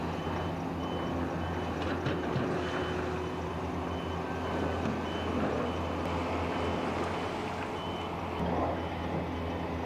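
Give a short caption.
Heavy diesel dump truck engines running, a steady low drone.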